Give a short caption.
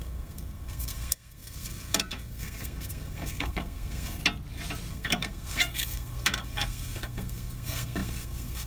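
A wrench and other hand tools clinking and scraping on steel exhaust hardware as a downpipe is bolted up under the car: many short, irregular metallic clicks over a low steady hum.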